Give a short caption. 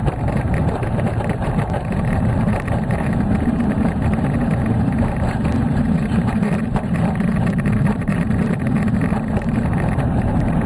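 Hopkins-built steel looping roller coaster train running through its elements at speed, heard from the front seat. The wheels make a loud, steady rumble on the steel track, mixed with wind rushing over the microphone.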